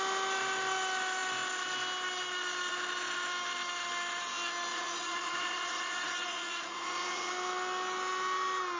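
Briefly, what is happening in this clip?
Dremel rotary tool with a cut-off disc cutting into a metal screw. Its motor whine holds steady, with a harsher high hiss while the disc bites.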